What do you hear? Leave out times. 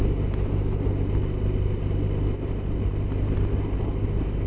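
BMW R1200RT's boxer-twin engine running steadily while riding, heard from on the bike.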